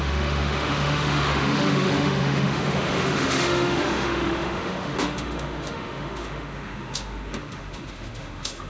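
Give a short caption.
A motor vehicle passing by.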